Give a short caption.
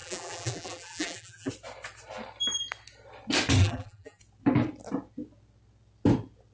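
Irregular rustling and handling noises.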